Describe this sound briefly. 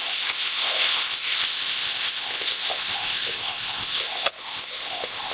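Cumin and dried red chilli paste sizzling in hot mustard oil in a kadai while it is stirred with a spatula: a steady frying hiss with light crackles.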